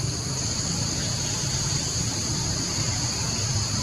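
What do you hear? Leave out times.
A steady, high-pitched chorus of forest insects.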